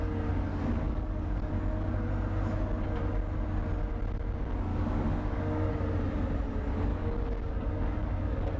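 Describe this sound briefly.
New Holland C185 compact track loader's diesel engine running steadily under load. Its hydraulics drive a converted 3-point snowblower that is throwing snow. The sound is a continuous low rumble with a steady hum.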